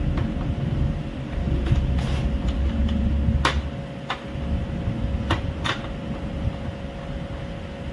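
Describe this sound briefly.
Scattered light clicks and taps of a screwdriver against an Epson L3210 inkjet printer's plastic parts and frame as the printer is taken apart, over a steady faint hum.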